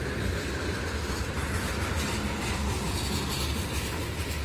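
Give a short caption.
Norfolk Southern freight train's tank cars and covered hopper cars rolling past close by, with a steady rumble and wheel-on-rail noise.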